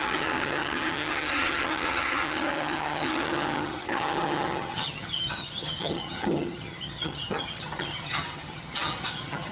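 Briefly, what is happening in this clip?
Cordless drill with a mixing paddle running steadily in a plastic bucket of paint.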